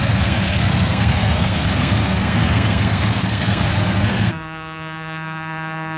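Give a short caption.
Diesel freight locomotive engine running heavily as it crosses at low speed, with a deep, steady throb. After a cut there is a steady rumble and hiss.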